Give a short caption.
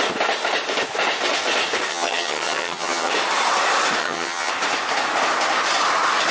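E531 series electric train running past.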